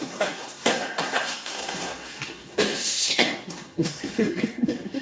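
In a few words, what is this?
laughter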